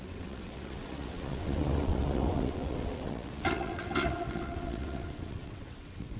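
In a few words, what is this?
thunderstorm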